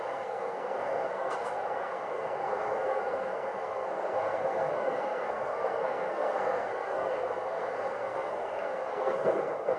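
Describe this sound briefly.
Running noise heard inside an E233-3000 series electric train's Green car at speed: a steady rumble of wheels on rail, with a few sharp clicks and knocks from the track through it.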